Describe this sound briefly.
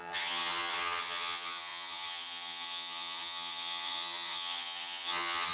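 Electric angle grinder with a foam-backed sanding disc sanding a wooden dish spinning on a wood lathe, its whine dipping and rising several times as it bears on the wood.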